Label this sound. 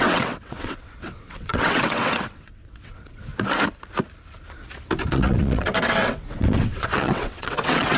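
snow shovel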